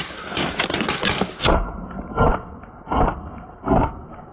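Knocks and heavy, muffled thumps of footsteps on the wooden stairs and boards of a paintball fort, about one every three-quarters of a second. Near the end a paintball marker starts firing rapid sharp shots.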